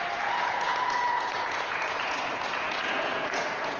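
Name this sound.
audience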